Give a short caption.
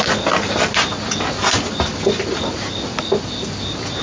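A kitten moving along a narrow wooden ledge among loose cables.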